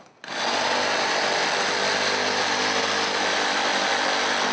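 Reciprocating saw (Sawzall) with a coarse wood blade sawing through a blue plastic duct reducer. The motor starts about half a second in and then runs at a steady pitch through the cut.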